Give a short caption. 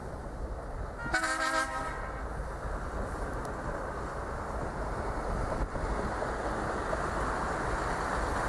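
Union Pacific diesel freight trains passing, a steady heavy rumble of locomotives and rolling railcars.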